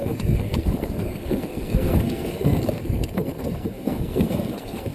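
Wind rumbling and buffeting the microphone over the wash of choppy sea water around a small open boat.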